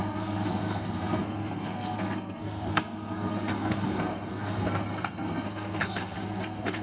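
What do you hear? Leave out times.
The 6.7-litre six-cylinder turbo diesel of a Komatsu PC200LC-8 excavator running steadily under load, with repeated metallic clanks and a high, on-and-off squeal from the machine's moving steel parts.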